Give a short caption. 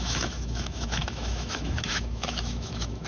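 Yu-Gi-Oh trading cards being flipped one at a time in the hand, card stock sliding and snapping against the stack in a string of faint light clicks.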